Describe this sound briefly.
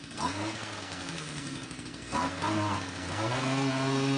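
Small two-stroke engine of a Stihl trimmer power head, running and being revved.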